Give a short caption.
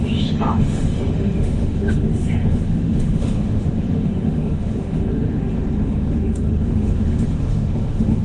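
Interior sound of a 2019 MAN 18.310 city bus with its MAN E2866 straight-six CNG engine and Voith automatic gearbox, running with a steady low drone. Short rattles and clicks from the bodywork come and go throughout.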